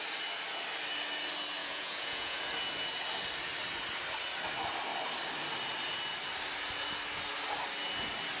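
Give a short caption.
Corded electric leaf blower running steadily: a loud rush of air with a thin steady whine, the air noise shifting a little now and then as the bullmastiffs mouth the nozzle.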